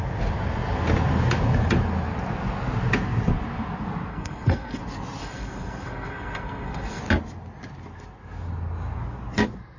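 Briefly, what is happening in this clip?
Handling noise inside a camper van: rustling and a low rumble.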